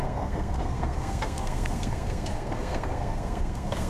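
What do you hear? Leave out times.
Truck heard from inside the cab, driving slowly on a gravel lane: engine running under a steady low rumble of tyres and road noise.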